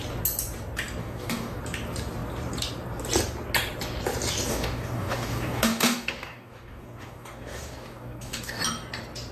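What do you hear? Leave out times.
Metal chopsticks and spoons clinking and scraping against bowls on a metal tray as two people eat, in many short irregular clinks.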